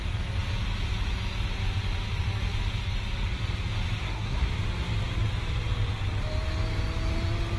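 Rotax Max 125 FR kart engine, a single-cylinder two-stroke, running hard at high revs as heard from on board the kart, its pitch climbing a little near the end.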